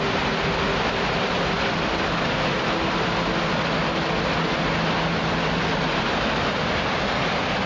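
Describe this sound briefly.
Steady rush of creek water tumbling over a small rocky cascade.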